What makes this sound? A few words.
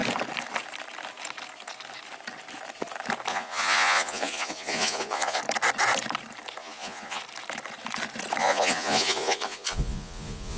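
impact driver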